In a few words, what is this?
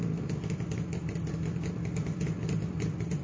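motorcycle engine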